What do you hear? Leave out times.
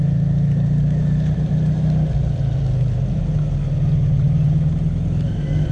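Rewaco trike's engine running steadily as the trike rides along, a constant low drone with a faint whine that slowly rises and falls.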